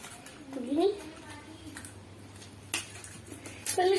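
Scissors snipping at a plastic chocolate wrapper: a few sharp clicks near the end. A child's short hum is heard about a second in.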